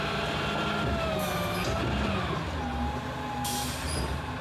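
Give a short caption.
Automated side-loader garbage truck working at the curb: engine and hydraulics rising and falling in pitch as the arm lifts and tips trash carts.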